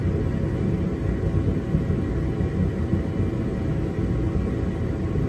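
Shop heater running: a steady low noise with a faint steady hum over it. The speaker blames it for the bad audio.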